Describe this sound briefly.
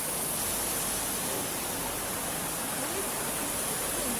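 Steady rush of a stream's water running over rocks, with faint voices behind it.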